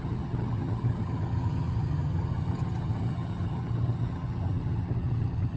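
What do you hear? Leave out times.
Heavy diesel engine of earthmoving machinery running steadily, with a deep drone that pulses in loudness.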